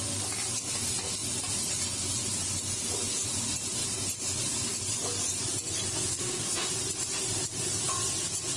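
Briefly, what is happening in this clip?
Hot oil sizzling in an iron kadai on a gas stove, a steady loud hiss, with chopped onions frying in it and a metal spatula scraping the pan.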